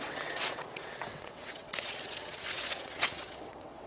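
Dry leaf litter, twigs and soil crunching and tearing as a moss-covered slab is pulled out of the ground by hand, in irregular crunches that are loudest in the second half.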